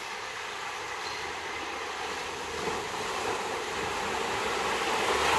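Motor vehicles moving slowly through a flooded street: a steady engine rumble and the hiss of tyres in water, growing louder over the last second or so as a van comes closer.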